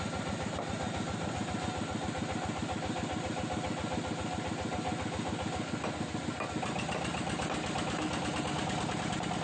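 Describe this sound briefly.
Band sawmill running.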